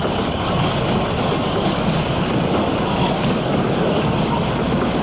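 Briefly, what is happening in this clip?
Coaches of a narrow-gauge train rolling past on the rails, a steady rumble, with heavy wind buffeting the microphone.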